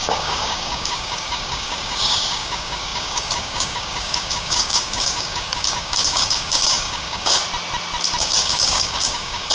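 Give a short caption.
Laptop keys clicking as a toddler presses and slaps them.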